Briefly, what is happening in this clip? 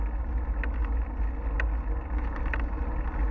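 Wind buffeting a bicycle-mounted GoPro's microphone while riding along a paved trail: a loud, steady rumble with tyre and road noise, dotted with frequent small sharp clicks and rattles.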